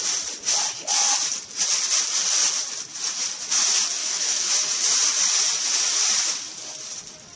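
Wrapping rustling and crinkling as an item is unwrapped by hand, in irregular stretches that die down near the end.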